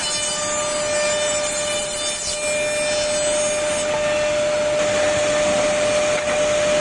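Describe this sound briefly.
Woodmaster WM-D200FR CNC mortise-and-tenon machine running, its spindle motors holding one steady whine over a rush of cutting and dust-extraction noise.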